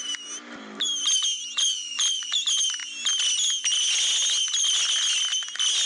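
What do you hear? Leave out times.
RC model landing craft's motor running with a steady hum.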